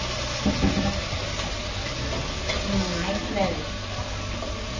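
Raw chicken pieces sizzling in hot oil with sautéed garlic and onion in a stainless steel pot while a wooden spoon stirs them, with a few knocks along the way.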